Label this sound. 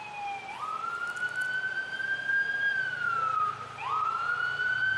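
siren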